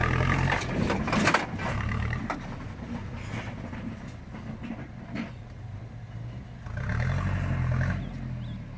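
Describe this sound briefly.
Vehicle engine running steadily.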